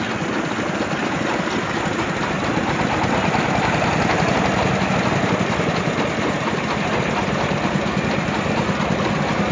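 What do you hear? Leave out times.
Small engine on a homemade PVC-pipe boat running steadily with a rapid putter, driving a long-shaft propeller through the water.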